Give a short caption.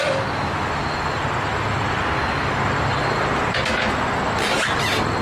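Metal cant hook knocking and clanking against a log and the steel bed of a bandsaw sawmill as the log is levered and turned: about nine sharp knocks, several in quick pairs.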